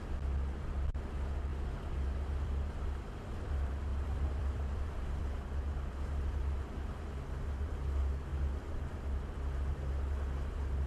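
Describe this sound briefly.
Passenger boat under way: its engine runs with a steady low drone, mixed with the rush of water and wind rumbling on the microphone.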